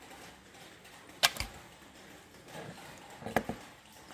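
A few short, sharp clicks and knocks of hard objects being handled: a pair about one and a half seconds in, a small cluster around three and a half seconds, and the loudest one near the end.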